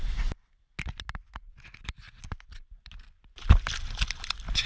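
A steady low rumble cuts off abruptly about half a second in. Scattered small clicks and crunches follow, then from a little past the middle a common carp splashes in the shallow water at the river's edge as it is let go, a run of sharp wet slaps and splashes.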